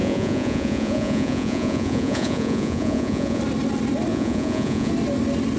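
Motorcycle engines running steadily, with the chatter of a crowd underneath.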